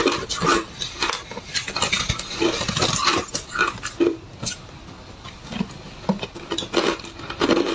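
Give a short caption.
Freezer frost crunching and crumbling: many short, irregular crisp crunches as mouthfuls of frost are chewed and the frost block is scraped and broken up by hand.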